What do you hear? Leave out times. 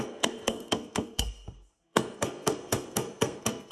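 Hammer blows on a silver bangle bracelet held on a steel bracelet mandrel, shaping it round.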